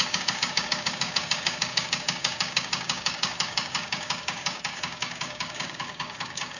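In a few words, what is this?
toy steam engine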